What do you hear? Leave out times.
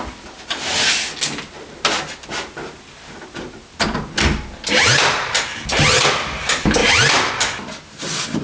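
Woodworking sounds: sharp knocks and clatter of boards being handled, mixed with several short bursts of a cordless drill driving into a cedar board on the wall.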